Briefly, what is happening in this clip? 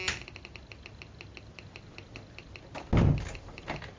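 Two-transistor multivibrator driving a small 8-ohm speaker, its pitch set by a light-dependent resistor.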